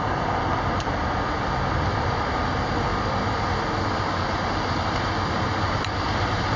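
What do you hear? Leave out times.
Steady rumble of a CP freight train's open-top freight cars rolling past, steel wheels running on the rails.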